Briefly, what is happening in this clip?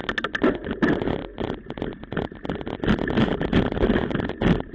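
Mountain bike ridden fast over a rough forest trail, heard from a camera on the bike or rider: constant rattling and knocking from the bumps, with tyre and wind noise.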